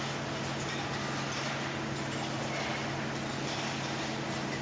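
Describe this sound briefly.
Steady factory machinery noise.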